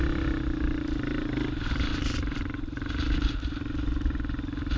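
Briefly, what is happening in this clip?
Quad bike engine running steadily under throttle while riding over sand, with low rumble from the microphone.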